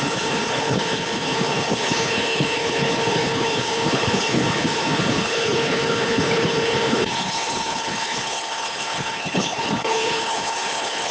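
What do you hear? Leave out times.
Combination planer-thicknesser running with a steady whine while a wooden board is fed through the thicknesser and planed.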